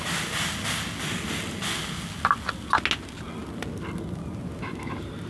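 Olive oil spray hissing from a pump-spray bottle into a hot cast-iron frying pan for about two seconds, then fading. A few sharp clicks or knocks follow about halfway through.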